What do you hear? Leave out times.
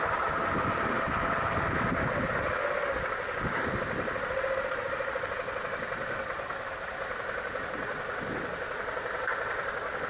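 Motorcycle engine running while riding a dirt road.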